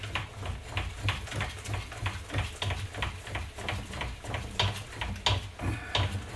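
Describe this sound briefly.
Bench drill press running with a low hum and a steady, rapid ticking.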